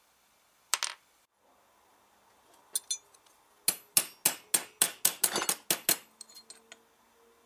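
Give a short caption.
Metal parts of an old hand grinder clink and clatter as they are handled and dropped into a plastic tub, in several quick runs of clinks.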